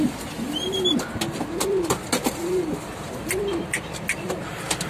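Domestic pigeons cooing: a low coo that rises and falls, repeated about every three-quarters of a second. Several sharp clicks fall in the middle.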